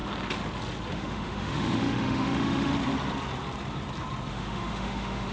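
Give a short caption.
Off-road buggy's engine revving up and down in repeated surges as it drives through a muddy water crossing.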